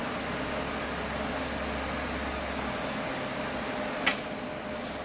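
Steady hum and whir of electric trains at a station platform, one standing and one arriving, with a low rumble that drops away about two and a half seconds in. A single sharp click a little past three and a half seconds in.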